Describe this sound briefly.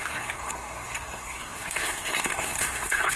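Small fish and water being shaken out of the mesh end of a folding fish-trap net into a plastic basin of water.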